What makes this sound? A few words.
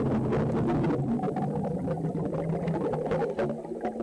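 underwater bubbles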